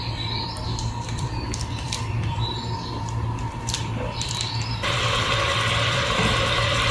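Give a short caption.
Meatballs frying in olive oil in a pot.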